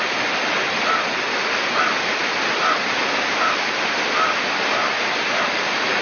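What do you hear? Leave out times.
Steady rush of running water.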